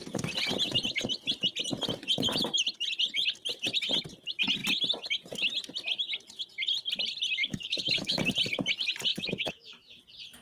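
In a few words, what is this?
chick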